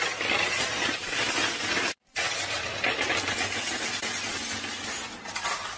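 Poker chips clattering and clinking against one another on a coin pusher machine's playfield as the pusher shelf shoves the pile and chips drop. A dense, continuous clatter that cuts out briefly a little over two seconds in.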